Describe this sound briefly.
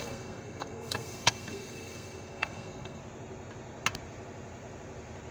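A handful of sharp, irregular clicks and taps of metal parts and tools while the airbag control unit is bolted into its bracket under the dashboard, over a steady low hiss.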